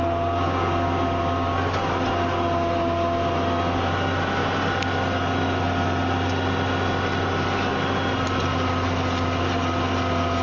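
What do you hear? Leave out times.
Claas Challenger 55 tracked tractor running under load, heard from inside the cab.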